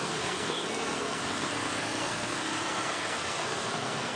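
Small motorcycle engines running as a Viar cargo motor tricycle and a motorbike ride slowly past, under a steady hiss.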